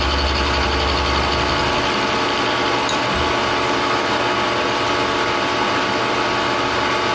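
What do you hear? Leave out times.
Milling machine running.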